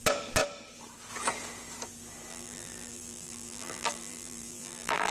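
Hammer tapping on the piston and ring compressor as a piston is worked down into a cylinder of a 1939 Farmall F-20 engine: two sharp taps near the start, then a quick run of lighter taps about four and a half seconds in.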